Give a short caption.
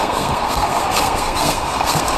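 A drawknife scraping shavings off a wooden spatula blank, with a few sharp knocks of wood and steel as the blank is shifted and the blade set back on it.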